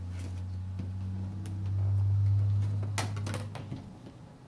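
Acrylic quilting rulers being lifted off the fabric and put down, with two sharp clacks about three seconds in, over a steady low hum that swells in the middle.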